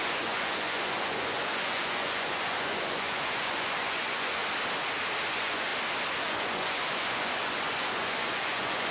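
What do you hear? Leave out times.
Loud, steady rush of wind and tyre noise from a car driving at freeway speed.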